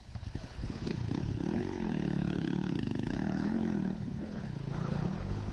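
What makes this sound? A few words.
dirt bike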